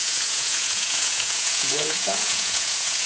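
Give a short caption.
Roe deer steaks and potato slices sizzling on a hot ridged griddle pan over high heat.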